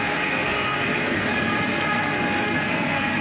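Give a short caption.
Wood pellet production line running at full working load: the pellet mill, conveyors and electric motors make a steady, unchanging machine drone, with several constant whining tones over a dense mechanical noise.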